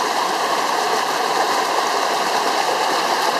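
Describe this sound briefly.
Rushing of a rain-swollen, flooding forest stream: fast muddy water pouring over its bed and down a small cascade in a steady, even rush.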